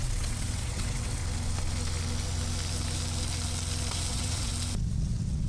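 Salmon fillets frying in a coconut oil and ghee mixture in a nonstick pan, a steady crackling sizzle that stops suddenly about four and a half seconds in. A low steady hum runs underneath throughout.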